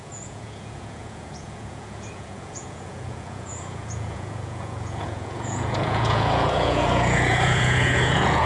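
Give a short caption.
A motor vehicle passes on a nearby road.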